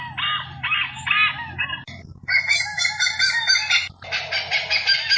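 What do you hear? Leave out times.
Hornbills calling.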